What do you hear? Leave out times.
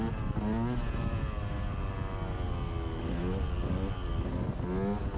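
Dirt bike engine revving up and falling back again and again while being ridden.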